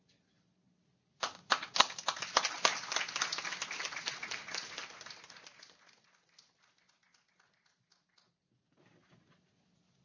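A small audience applauding: the clapping starts abruptly about one and a half seconds in, holds for about four seconds, then thins out to a few scattered claps.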